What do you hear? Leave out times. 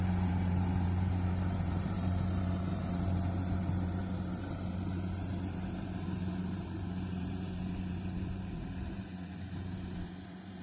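Kubota DC-68G Harvesking crawler combine harvester running steadily while cutting rice.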